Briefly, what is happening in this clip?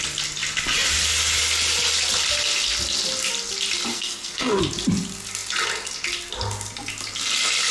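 Food sizzling in hot oil in an aluminium pressure cooker, stirred with a spoon.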